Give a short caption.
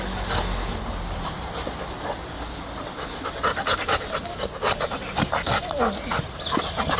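A Czechoslovakian Wolfdog and a Bernese Mountain Dog panting while they play-wrestle, with many short, irregular clicks and scuffs from their mouthing and scuffling on the grass.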